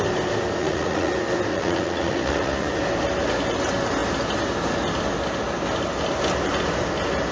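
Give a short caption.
Mercedes-Benz O345 Türk city bus under way: steady engine and running rumble, with the engine pitch rising and falling as it pulls away and changes speed.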